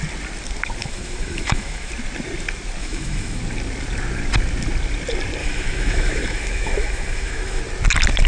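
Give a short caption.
Seawater against a camera being plunged underwater.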